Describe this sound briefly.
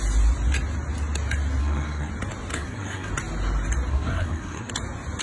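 Close handling noise of hoof work on a shod horse's hoof.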